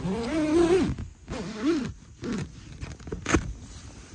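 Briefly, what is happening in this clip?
Tent door zipper being pulled open in three quick strokes, each a rasp whose pitch rises and falls with the pulling speed.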